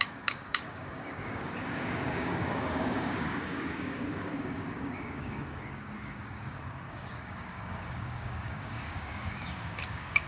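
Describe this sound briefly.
Crickets chirring steadily in the background.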